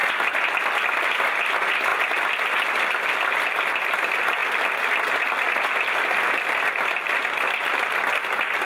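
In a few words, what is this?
audience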